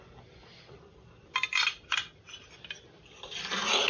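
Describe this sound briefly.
Metal parts of a table saw's mitre fence and its steel slot bar being handled and fitted into the mitre slot: scattered light clicks and clinks.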